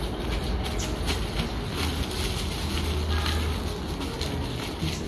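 Plastic bag of flour crinkling and rustling as it is twisted shut and tied, a string of small irregular crackles over a low steady rumble.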